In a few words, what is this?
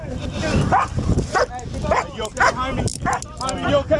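dog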